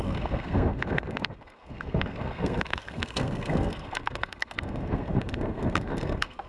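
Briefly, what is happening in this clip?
Gusty crosswind buffeting the action camera's microphone in a heavy, uneven low rumble, over the rattle and clicks of a mountain bike rolling down a loose, rocky trail.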